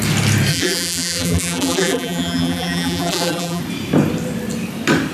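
Metal forks and spoons clinking and scraping against ceramic bowls as noodle soup is eaten: about six light separate clicks, with soft mouth and eating sounds in between.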